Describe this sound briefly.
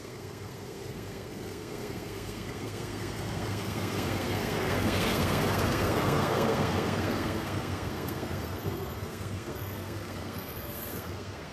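High Speed Train led by a Class 43 diesel power car approaching and running past along the platform.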